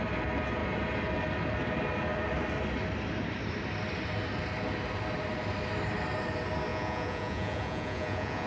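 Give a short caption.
Freight cars of a Norfolk Southern mixed freight train rolling past close by, a loud steady rumble of wheels on rail.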